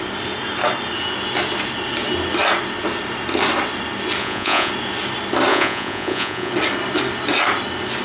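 Steel spoon scraping and stirring semolina through ghee in a non-stick pan, a gritty rubbing with a louder scrape about once a second, as the semolina is slowly roasted.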